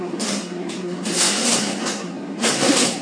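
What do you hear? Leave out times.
Microwave oven running with a steady electrical hum while it cooks.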